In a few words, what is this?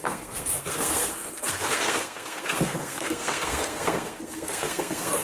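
cardboard box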